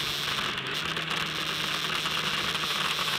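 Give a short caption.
Formula Ford single-seater's engine running hard, heard through its onboard camera. The revs rise and fall.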